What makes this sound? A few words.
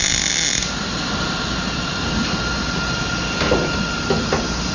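welder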